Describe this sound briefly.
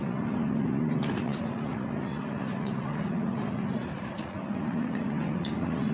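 A steady low mechanical hum, like a motor running, with a few faint, short crisp clicks of chicharon being bitten and chewed.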